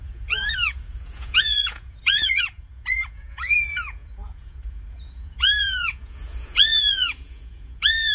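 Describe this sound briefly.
A bird calling repeatedly.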